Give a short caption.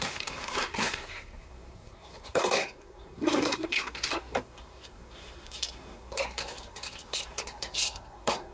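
Handling noise while a soft cooler bag is unpacked and things are set on a metal camping table.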